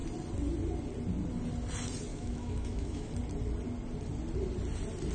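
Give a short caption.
Chicken pieces simmering in water in a steel wok, a steady low bubbling hiss.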